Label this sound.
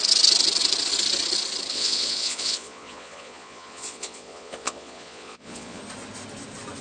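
sandpaper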